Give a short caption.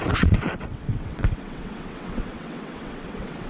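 Swollen, muddy creek rushing over a shallow ford, a steady wash of water.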